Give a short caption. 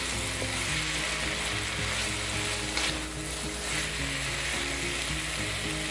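Green beans sizzling in hot oil in a wok as a wooden spatula stirs and tosses them. There is a steady sizzle.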